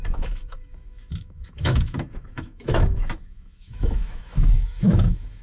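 A vehicle engine stops, then a series of knocks and thuds, about four loud ones, as the vehicle's doors are opened and shut.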